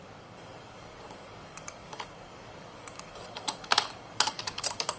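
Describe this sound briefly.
Computer keyboard typing: scattered faint keystrokes.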